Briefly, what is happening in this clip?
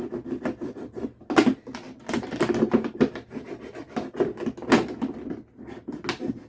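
A pocket knife sawing around a 2-liter plastic soda bottle to cut off its bottom. The thin plastic crackles and crinkles with many irregular sharp clicks as the bottle is turned and flexed.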